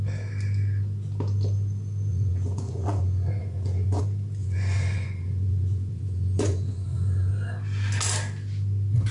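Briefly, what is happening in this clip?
Small clicks and scrapes of a knife and hands working a rabbit carcass on a marble counter.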